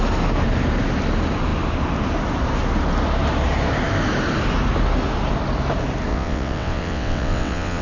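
Road traffic: cars driving past on a city street, a steady wash of engine and tyre noise.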